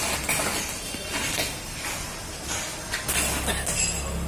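Electric arc from an ARC 200 PRO stick welder cutting steel: a steady hissing crackle broken by irregular sharp pops. A low hum comes in about three seconds in.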